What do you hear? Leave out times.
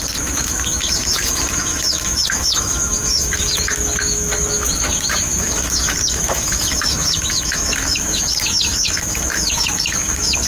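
A group of serama, rosecomb and Siamese bantam chicks peeping, many short falling chirps in quick succession, over a steady high whine.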